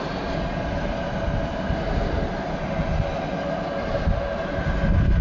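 Steam locomotive standing in steam, giving a steady humming drone over a soft hiss, with wind buffeting the microphone in low gusts, strongest near the end.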